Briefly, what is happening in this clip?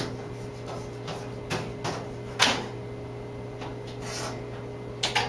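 A loop of stiff wire knocked and flicked against something hard by a baby's hand.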